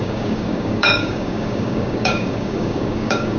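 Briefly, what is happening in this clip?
Metal potato masher clinking against a glass mixing bowl while mashing boiled potatoes: four sharp clinks, each ringing briefly.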